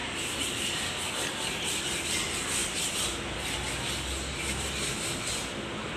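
Steady rubbing, scraping noise with a faint low hum underneath.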